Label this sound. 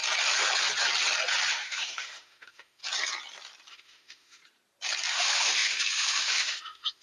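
paper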